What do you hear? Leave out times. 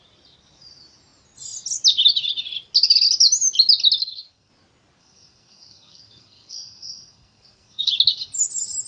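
European robin singing.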